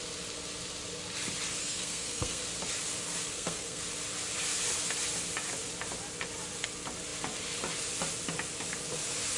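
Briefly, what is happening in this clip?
Udon noodles and bean sprouts sizzling on a hot flat iron griddle as they are stir-fried, with frequent clicks and scrapes of the spatulas on the griddle.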